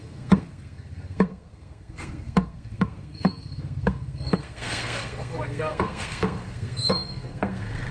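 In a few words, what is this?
butcher's knife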